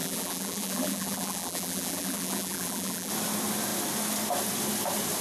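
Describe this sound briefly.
Food sizzling in a frying pan on a gas stove while it is stirred with a wooden utensil, with scattered light taps and scrapes against the pan.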